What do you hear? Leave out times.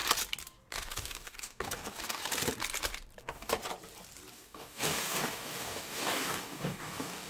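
Foil-wrapped trading card packs crinkling and rustling as they are lifted out of a cardboard box and stacked, with a few light knocks.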